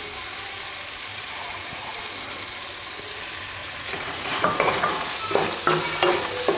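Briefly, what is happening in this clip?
Onions and bell peppers sizzling in a nonstick kadai.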